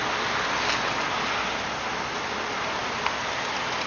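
Steady roadway and engine noise, even throughout, with a single sharp click about three seconds in.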